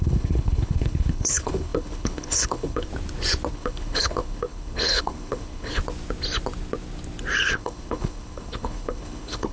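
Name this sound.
spoon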